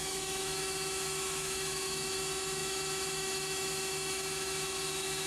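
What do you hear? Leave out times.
Hyundai-Kia SKT-160A CNC lathe running with its spindle at high speed, about 4,500 rpm: a steady whine of several fixed tones over the drone of its hydraulic unit, which is a little loud.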